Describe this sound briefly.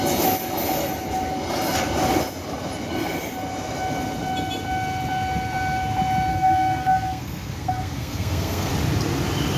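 Freight wagons of a parcel train rumble through a level crossing while the crossing's warning alarm sounds one steady tone.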